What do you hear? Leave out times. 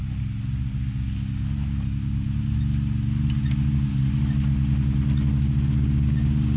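Can-Am Maverick X3 X RC Turbo RR's turbocharged three-cylinder engine running at a low, steady speed as the side-by-side crawls closer, growing gradually louder.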